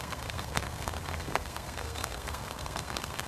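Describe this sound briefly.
Steady rain falling, with many small drops ticking close by against an even hiss.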